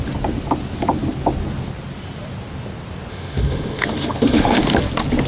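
Irregular clicks and knocks of fishing gear against a kayak, rods and reels being handled as a fish pulls on a suspended-bait rod. The clatter starts a little over halfway in; before that there are only a few faint ticks.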